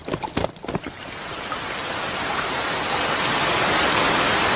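Rain setting in: a few scattered taps in the first second, then a steady rain hiss that swells and grows heavier over the next few seconds before holding level.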